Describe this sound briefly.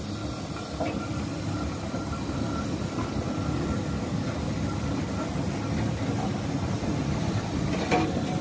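Steam rollers running close by: a steady hiss of steam with the working noise of the engines, broken by a few sharp metallic knocks.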